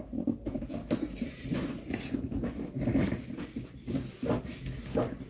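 Large cardboard appliance box being handled and turned over: the cardboard rubbing and rustling, with a few light knocks, the clearest near the end.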